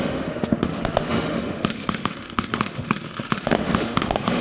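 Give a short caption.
Fireworks display: a dense, rapid string of bangs and pops as multiple shots launch and burst.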